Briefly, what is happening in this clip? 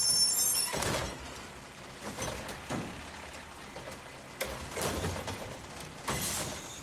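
Mack LR garbage truck with a Curotto-Can arm working: diesel engine running with banging and clatter from the arm and cart.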